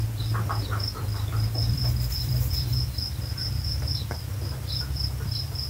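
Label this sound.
cricket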